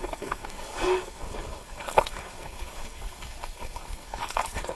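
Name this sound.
eating noodles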